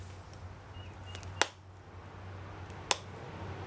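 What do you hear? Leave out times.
Copper-tipped pressure flaker pressing flakes off the edge of a Texas tab preform.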